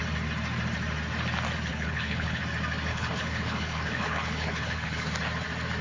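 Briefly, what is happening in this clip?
1964½ Ford Mustang engine idling steadily.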